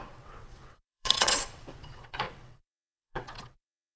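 Metal clinks and clatter of a steel lathe chuck and its parts being handled at the lathe, in three short spells. The sharpest clink comes about one and a half seconds in.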